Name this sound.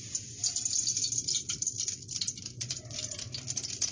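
frying oil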